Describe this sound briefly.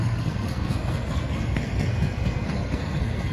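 Double-stack container well cars of a freight train rolling past.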